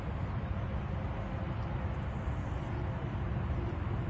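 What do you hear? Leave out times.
Steady low outdoor rumble with no goose honks.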